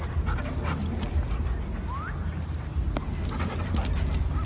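A dog panting, with a short rising whine about two seconds in and another near the end; a sharp tap sounds about four seconds in.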